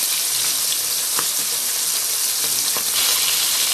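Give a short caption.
Marinated fish steaks shallow-frying in hot oil in a wide kadai, a steady high sizzle, with a few light clicks of a steel spoon as the pieces are turned.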